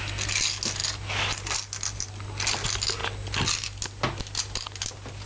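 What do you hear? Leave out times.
Lego fairground ride model under test.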